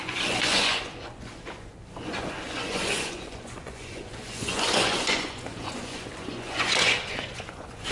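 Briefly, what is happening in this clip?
A nylon tactical backpack being handled and unzipped: fabric rustling and zipper pulls, with a few sharp clicks and knocks as the main compartment is folded open.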